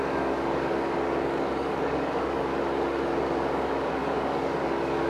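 Kioti CS20-series subcompact tractor's three-cylinder diesel engine running steadily with the throttle raised as the tractor drives through a tight turn.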